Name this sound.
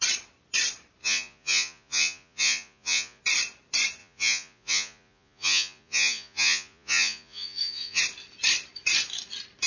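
spray paint can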